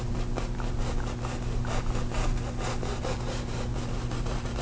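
Paintbrush scrubbing and stroking paint onto a stretched canvas, a run of faint, quick scratchy strokes over a low steady hum.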